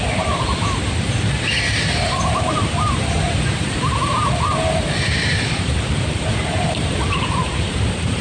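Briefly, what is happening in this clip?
Birds calling.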